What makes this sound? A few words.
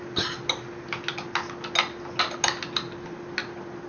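spoon in bowl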